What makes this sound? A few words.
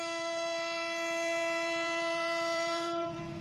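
train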